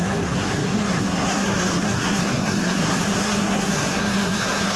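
Speedboat engine running steadily at speed, a constant low drone, with water rushing and churning past the hull.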